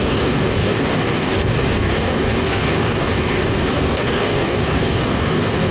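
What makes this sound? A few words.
frying pan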